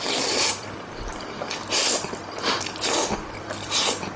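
Slurping jjajangmyeon noodles close to a microphone: one long slurp near the start, then about four shorter slurps.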